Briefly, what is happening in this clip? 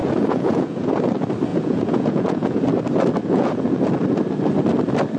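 Wind rushing over a microphone held out of the window of a moving n-Wagen passenger coach, over the steady rumble of the train running along the track, with scattered short clicks throughout.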